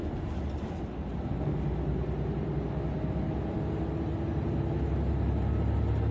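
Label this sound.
vehicle interior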